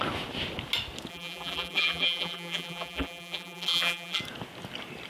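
Metal spoon clinking and scraping against a stainless steel saucepan while cooked peas are pushed out of it into a glass bowl. A few scattered clinks, some ringing briefly; the loudest comes about four seconds in.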